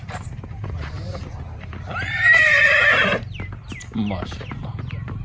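A horse whinnies loudly once, about one and a half seconds in, for a little over a second. Around it come the soft hoof steps of a horse walking on a dirt path.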